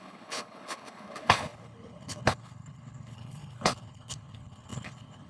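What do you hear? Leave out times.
A long-handled hand tool striking down in repeated chopping blows.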